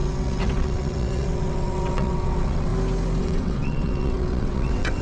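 Kubota compact track loader's diesel engine running steadily while its bucket pries a large boulder out of the sod, with a few sharp knocks.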